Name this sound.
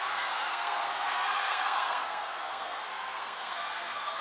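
badminton rally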